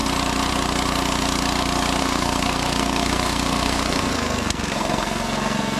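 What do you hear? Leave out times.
Engine of a Frontier OS18 portable bandsaw mill running steadily during milling of a white oak log.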